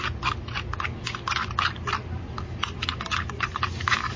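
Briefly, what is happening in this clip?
A spoon scraping and clicking against the sides of a small bowl in quick, uneven strokes, stirring a thick sauce into a paste.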